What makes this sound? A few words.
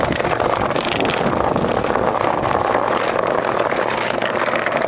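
skateboard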